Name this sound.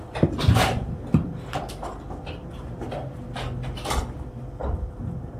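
handling noise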